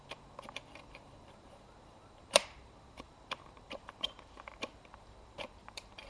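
A single sharp metallic click about two and a half seconds in, with fainter clicks and taps around it, from the homemade shotgun's firing mechanism as it is worked on aim without a shot going off. This fits an old shell that fails to fire.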